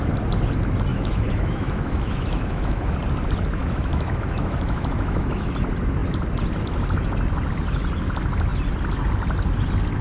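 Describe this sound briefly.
Steady rush of flowing river water.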